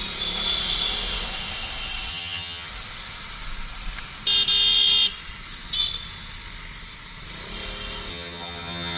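Motorcycle riding through wet traffic, its engine and road noise running steadily, with vehicle horns honking: short toots at first and one loud blast about halfway through. Near the end the engine pitch rises as the bike speeds up.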